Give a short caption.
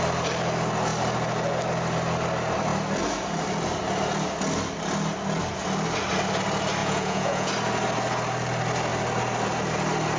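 Pickup truck engine running steadily while the truck backs an equipment trailer in.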